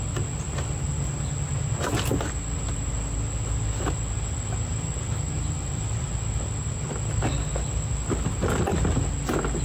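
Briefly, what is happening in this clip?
Insects keep up a steady, high-pitched drone over a low hum. Occasional clicks and knocks come from hands working the hollow plastic body of a Power Wheels ride-on car and its wiring.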